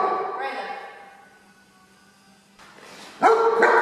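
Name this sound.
dog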